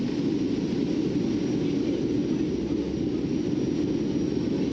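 Steady drone of a Lockheed C-130T Hercules's four Allison T56 turboprop engines, heard inside the cargo hold, with a faint steady high whine over it.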